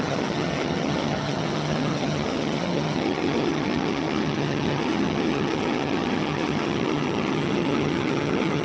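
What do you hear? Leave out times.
A river rushing: a steady, unbroken sound of flowing water.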